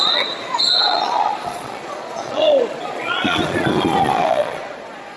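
Referee's whistle blown to restart a wrestling bout: a shrill blast right at the start and a shorter one about a second in. Shouts from coaches and spectators follow in a large hall, with a few dull thuds of wrestlers' feet on the mat near the middle.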